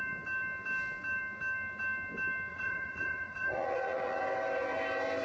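A bell ringing about two and a half strikes a second. From about three seconds in, the horn of the lead BNSF locomotive on an approaching coal train sounds a long, steady blast over the bell.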